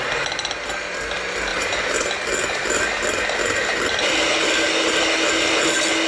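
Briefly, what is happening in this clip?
Chef's knife slicing plums on a plastic cutting board, a scattering of light taps and cuts.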